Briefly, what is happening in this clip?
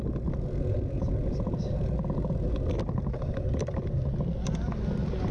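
Wind buffeting the microphone of a camera riding along on a moving bicycle: a loud, steady low rumble, with a few faint clicks and road sounds over it.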